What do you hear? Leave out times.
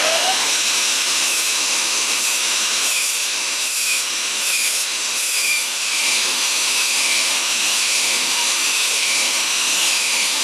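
Belt grinder with a sanding belt starts up, rising in pitch, and grinds the flat of a steel blade: a loud, steady grinding hiss with a high wavering whine that later slides down in pitch.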